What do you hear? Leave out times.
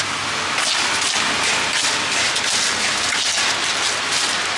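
Thin plastic crinkling and crackling with sharp clicks as a lid is pressed onto a small plastic sauce cup and a plastic bag is handled over cut fruit, over a steady background hum.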